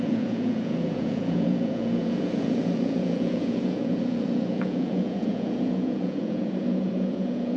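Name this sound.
tram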